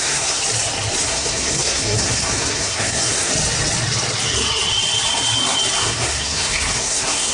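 Steady soft hiss of onion-tomato masala sizzling in a steel kadai on a gas stove, with a brief faint high tone about halfway through.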